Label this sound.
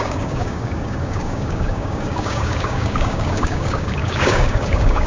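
waves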